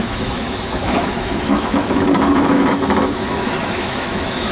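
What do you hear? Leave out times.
Hunslet Austerity 0-6-0ST saddle tank steam locomotive moving slowly past close by.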